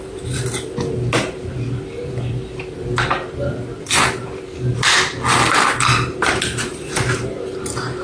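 Drinking from a foil juice pouch: the foil crinkles and crackles in short sharp bursts, most densely and loudest from about four and a half to six seconds in, with scattered softer clicks before it. A faint steady hum runs underneath.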